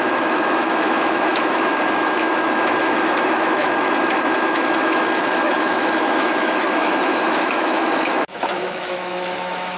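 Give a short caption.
Steady drone of construction-site machinery with scattered sharp knocks.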